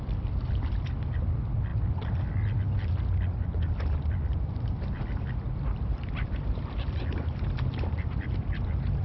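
Mixed flock of water birds calling: mallard ducks quacking among many short, scattered calls from black-headed gulls, over a steady low rumble.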